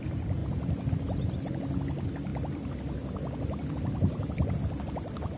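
Water lapping and gurgling against the hull of a small boat: many small irregular splashy ticks over a low rumble.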